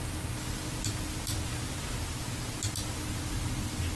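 Four faint, short clicks over near-silent room tone, in two pairs, typical of a computer mouse being clicked.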